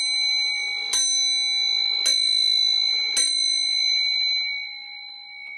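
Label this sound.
clock bell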